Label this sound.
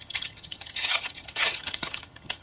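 card pack wrapper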